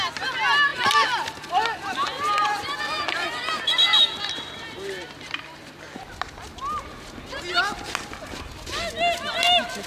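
Players on a field hockey pitch shouting and calling to each other in short, high calls, with a few sharp cracks of hockey sticks striking the ball, the loudest about half a second in.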